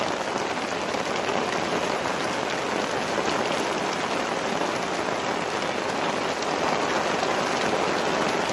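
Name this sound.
rain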